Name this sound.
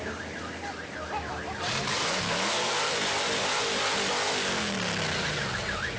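car engine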